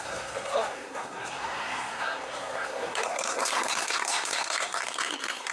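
Spectators chattering around a school volleyball match, then, about three seconds in, breaking into quick, dense hand clapping with voices as a point is won.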